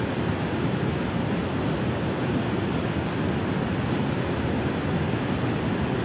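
Swollen, muddy mountain stream in spate after heavy rain, its fast brown water rushing in a steady, unbroken roar of noise.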